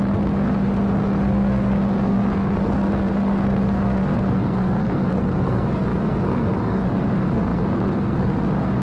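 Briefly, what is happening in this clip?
Spitfire's piston engine and propeller running steadily in flight, heard from inside the cockpit: a loud, unbroken drone with a strong low hum.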